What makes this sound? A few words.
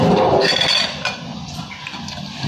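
utensil on bowl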